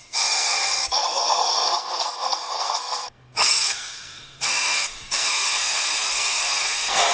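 Compressed-air blow gun hissing in several short blasts, then one longer blast, down the injector bores of a flooded BMW 520d diesel engine. It is blowing out the water that got into the cylinders through the air intake, so the engine is not cranked against trapped water.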